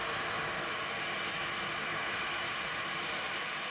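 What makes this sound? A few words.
jet engine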